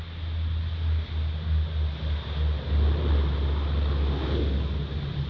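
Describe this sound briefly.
NOAA WP-3D Orion (Lockheed P-3) four-engine turboprop on its landing rollout.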